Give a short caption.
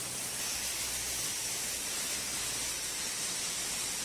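Heavy rain pouring down, a loud steady hiss with a low rumble underneath.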